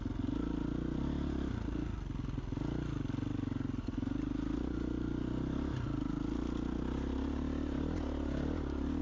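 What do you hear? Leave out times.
KTM 350 EXC-F single-cylinder four-stroke dirt bike with an FMF exhaust, ridden on singletrack.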